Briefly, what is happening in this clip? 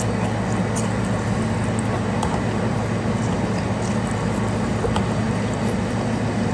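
Close-up wet mouth sounds of a person eating ramen noodles: slurping and chewing, with small scattered clicks, over a steady low hum.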